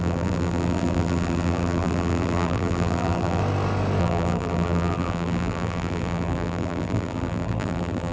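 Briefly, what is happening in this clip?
Adiva 200 scooter's engine running on the move in city traffic, its revs rising and falling a few times.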